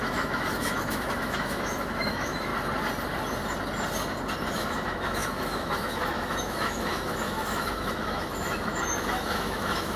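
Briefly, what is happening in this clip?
Tracked heavy earthmoving machinery at work: a diesel engine running steadily under load, with the metal crawler tracks clanking and squealing.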